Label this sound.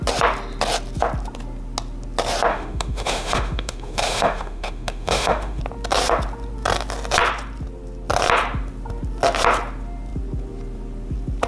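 knife chopping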